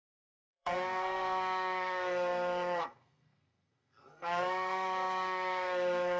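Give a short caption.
Cow mooing.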